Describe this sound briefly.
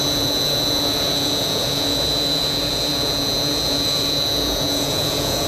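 High-speed blown film extrusion machine running steadily.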